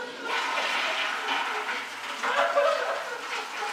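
Commercial toilet with a chrome flushometer valve flushing: a loud rush of water that starts about half a second in.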